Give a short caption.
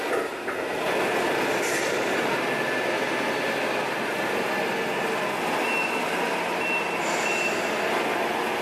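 Simulated diesel truck engine sounds from the sound modules of radio-controlled model trucks, running steadily, with a few short high beeps and brief hisses.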